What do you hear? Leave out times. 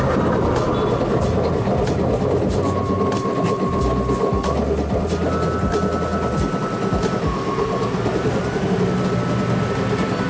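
Brother Innov-is NV800E computerised embroidery machine stitching at speed: a fast, even needle clatter with a thin whine that steps up and down in pitch as the hoop moves.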